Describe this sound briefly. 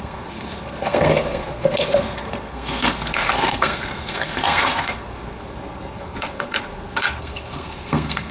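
Handling noise on a workbench: irregular clicks and knocks of a small aluminium engine crankcase and hand tools being moved and set down.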